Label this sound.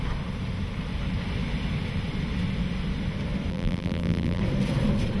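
wind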